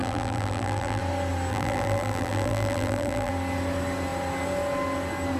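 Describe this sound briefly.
Huina 1580 RC excavator's electric motors whining steadily under a low hum as the arm and bucket dig.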